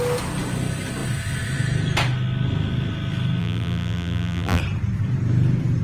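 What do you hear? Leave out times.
Car engine idling steadily after being jump-started from a power-bank jump starter.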